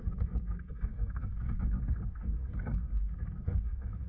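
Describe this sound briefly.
Steady wind rumble on the camera's microphone over water rushing and splashing along a sit-on-top kayak's hull as it is paddled.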